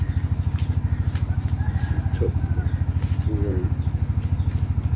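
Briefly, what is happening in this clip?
A small engine running steadily at idle, a low even drone throughout.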